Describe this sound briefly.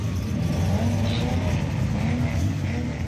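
Modified classic Nissan Skylines' engines revving through loud modified exhausts, the throttle blipped up and down again and again as the cars drive off.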